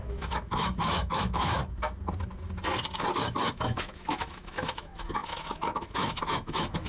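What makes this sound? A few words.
scraping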